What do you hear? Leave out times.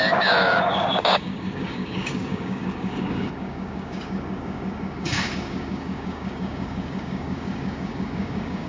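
EMD GP38-2 diesel-electric locomotive's 16-cylinder two-stroke diesel running as the locomotive rolls slowly with tank cars in tow, with a few sharp clicks.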